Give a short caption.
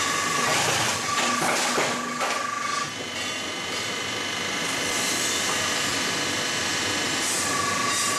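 Roof-sheet roll forming machine running under steady mechanical noise and hiss, in a repeating cycle.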